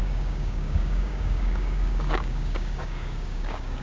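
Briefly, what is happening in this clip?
Wind rumbling on the microphone, with a few light, irregular crunches of footsteps on gravel.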